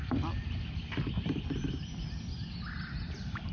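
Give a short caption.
Outdoor ambience over water.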